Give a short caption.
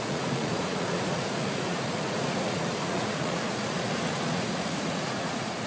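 Steady rushing noise of heavy surf from a hurricane swell, waves breaking and white water washing over the rocks.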